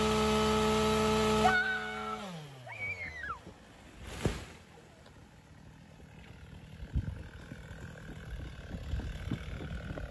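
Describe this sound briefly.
Gas-powered two-stroke chainsaw idling low.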